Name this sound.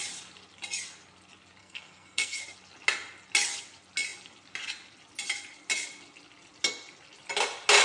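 ladle stirring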